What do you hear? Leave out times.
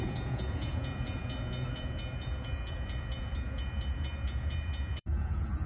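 Freight train tank cars rolling past close by: a steady rumble of steel wheels on rail with a fast, even clatter from the trucks.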